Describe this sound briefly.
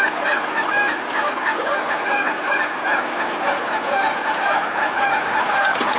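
Birds calling with many short, overlapping chirps and clucks over a steady hiss of flowing river water.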